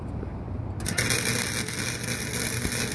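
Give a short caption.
Harbor Freight 125 amp flux-core wire-feed welder arc crackling while it welds steel exhaust tubing, set to its minimum setting. There are two runs.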